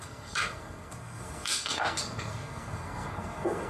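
Irregular sharp metal clicks and knocks from a screwdriver prying apart the upper and lower housings of a MerCruiser Alpha One Gen 2 sterndrive, with a quick cluster of knocks near the end as the halves come apart.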